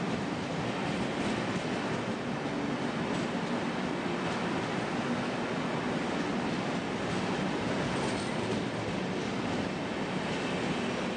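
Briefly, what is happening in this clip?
Indian Railways WAP-7 electric locomotive and its double-decker coaches rolling past at speed, a loud, steady rumble of wheels on rail with some clatter and wheel squeal.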